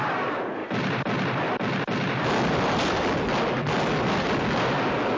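Sailing-warship cannon fire: a dense, loud din of cannon shots and shot strikes, with several sharp separate bangs standing out.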